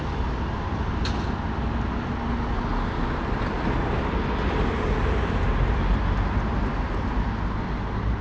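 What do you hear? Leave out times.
Road traffic at an intersection: cars passing.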